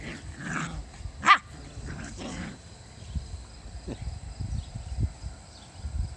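Labradoodle dogs at play: one short, sharp bark a little over a second in, with softer dog vocalizations just before and after it.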